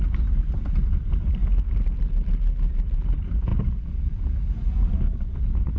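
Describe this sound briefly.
Onboard sound of a small electric Power Racing Series car driving on asphalt: a loud, steady low rumble and rattle of the wheels and chassis shaking the car-mounted camera.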